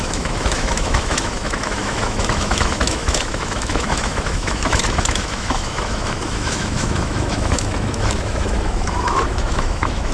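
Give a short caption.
Mountain bike riding down a rough trail: tyres rolling over dirt and rock, with frequent clicks and rattles from the bike, over a steady rumble of wind on the microphone.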